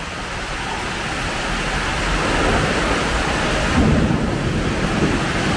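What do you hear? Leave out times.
Heavy rain fading in and building.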